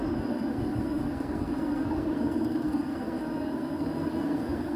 Sound effects > Vehicles
13tram intown
A tram is passing by in the city center of Tampere. Recorded on a samsung phone.
city, traffic